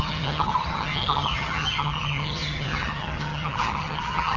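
Birds calling in the trees: a short chattering call repeated about twice a second, with higher chirps scattered among it.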